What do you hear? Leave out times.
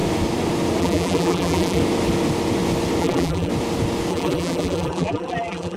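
Motorboat engine running steadily at towing speed, with the rush of the wake and wind buffeting the microphone.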